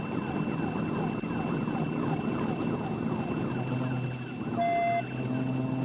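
Police patrol car in a high-speed pursuit at about 90 mph, heard from inside the cabin: steady engine, wind and road noise, with the siren sounding in quick repeating sweeps behind it.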